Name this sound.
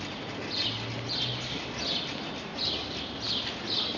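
footsteps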